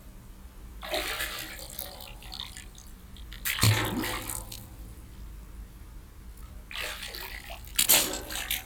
wasserorchester, plumps klavier
H2Orchester des Mobilen Musik Museums - Instrument Plumps Klavier - temporärer Standort - VW Autostadt
weitere Informationen unter